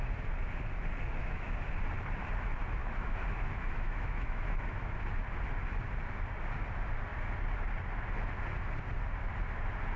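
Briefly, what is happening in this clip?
Steady road noise of a car driving along a city street: tyre rumble and wind on the moving car, a continuous low rumble with a hiss above it.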